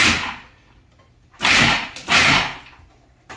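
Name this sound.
food processor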